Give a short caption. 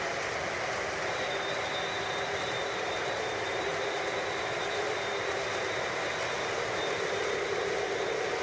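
Several O gauge model trains running at once on three-rail track: a steady mechanical rumble and whir of wheels and motors, with a thin high whine throughout.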